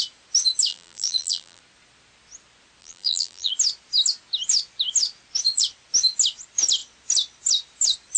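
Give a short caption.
Saffron finch (canário-da-terra) singing.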